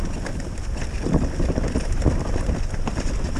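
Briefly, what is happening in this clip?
Enduro motorcycle being ridden along a dirt trail: the engine running under heavy wind buffeting on the microphone, with scattered knocks and rattles from the rough ground.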